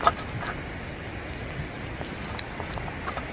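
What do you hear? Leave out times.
Wood campfire embers crackling: a few sharp, irregular snaps over a faint background.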